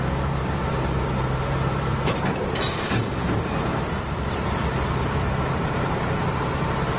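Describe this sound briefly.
Diesel engine of a cable excavator running steadily as its lattice boom swings and lowers, with a low engine hum throughout.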